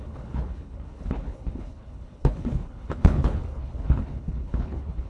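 Aerial firework shells bursting: sharp booms about two seconds in, another a moment later, and one near the end, over a steady low rumble.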